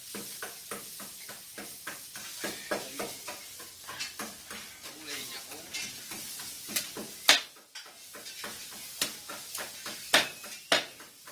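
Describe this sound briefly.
Chopping knife cutting up a roast duck on a wooden chopping board: irregular sharp chops, a few heavy blows through the bone among many lighter taps.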